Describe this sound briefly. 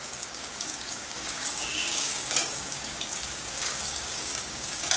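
Cut potatoes sizzling as they fry in hot oil with cumin and mustard seeds in a steel kadhai.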